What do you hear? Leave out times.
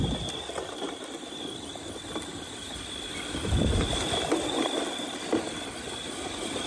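Arrma Mojave 4S radio-controlled short-course truck driving and sliding through loose sand: a steady high-pitched whine over a gritty rushing noise, which swells several times.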